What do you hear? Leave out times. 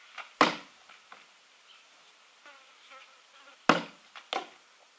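Axe chopping dry wood on a block.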